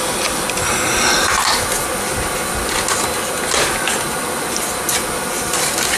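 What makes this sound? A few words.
plastic parts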